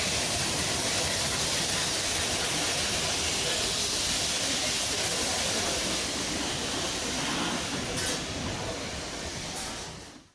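A steam-hauled train of carriages rolling away down the line: a steady rushing hiss that slowly fades, with a couple of faint clicks near the end, then cuts off abruptly.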